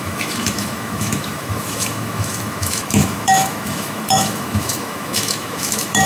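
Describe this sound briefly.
A metal fork mashing cooked sweet potatoes in a glass bowl, with irregular clinks of the fork against the glass.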